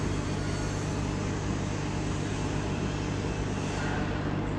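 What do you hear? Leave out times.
Aquarium pump running with a steady electric hum of low buzzing tones over a constant hiss of moving air and water.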